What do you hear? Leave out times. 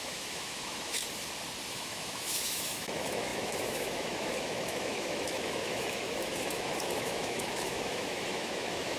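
Steady rush of a flowing river.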